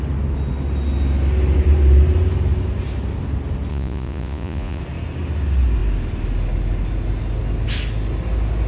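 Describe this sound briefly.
Truck engines running with a heavy, steady low rumble.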